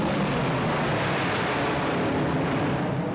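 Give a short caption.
Jet aircraft engines with a continuous rushing roar and a high steady whine.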